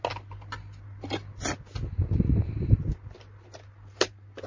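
Scattered clicks and taps of makeup items being picked up and handled, with a low rumble about two seconds in, over a steady low hum.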